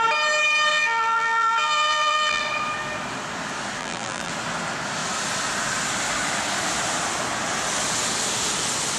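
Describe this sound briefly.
Intensive care ambulance's two-tone siren, switching back and forth between two pitches.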